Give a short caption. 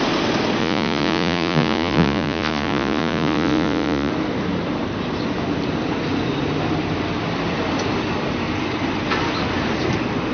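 Road traffic on a busy city street: a steady wash of car and engine noise.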